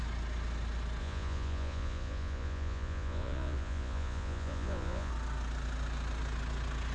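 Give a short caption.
A steady low rumble runs throughout.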